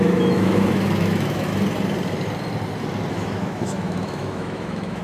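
Sewing machine running steadily at speed, stitching stretchy jersey fabric, with an even hum that slowly fades toward the end.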